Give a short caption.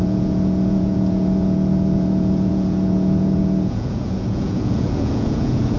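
2014 VW Golf VII R's turbocharged 2.0-litre four-cylinder engine pulling hard, heard from inside the cabin.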